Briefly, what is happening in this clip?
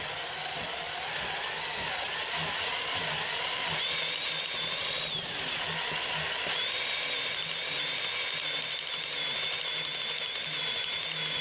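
DIY ceiling-fan-motor alternator with neodymium magnets spinning up to speed.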